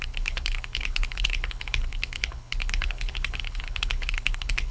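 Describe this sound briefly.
Fast, continuous typing at about 108 words per minute on a Glorious GMMK Pro mechanical keyboard with a polycarbonate plate, no foam, no standoffs and lubed Holy Panda tactile switches: a dense, clacky run of keystrokes.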